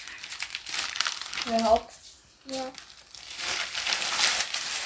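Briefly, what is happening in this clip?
Plastic poly mailer bag crinkling as it is handled and torn open by hand.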